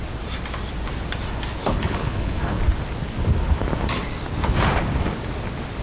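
Plastic paint cups and a paint bottle being handled on a tabletop: scattered light clicks, taps and short scuffs as they are set down and picked up.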